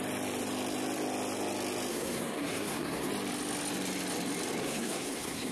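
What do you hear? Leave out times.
Bolens mulching push mower's Briggs & Stratton engine running steadily under load while cutting grass. The owner thinks the mower vibrates badly from a bent shaft.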